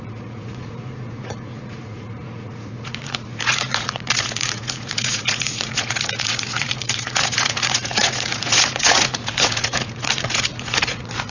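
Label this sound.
card pack wrapper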